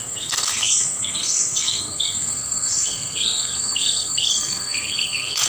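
Forest ambience: a steady high-pitched insect drone, with a bird repeating short chirps about twice a second. Two sharp clicks, one just under half a second in and one near the end.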